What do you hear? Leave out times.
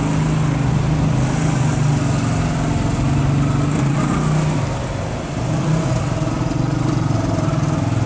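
2016 TVS Apache 180's single-cylinder engine revving up and down again and again as the motorcycle accelerates and brakes through tight gymkhana turns, its pitch repeatedly climbing and dropping.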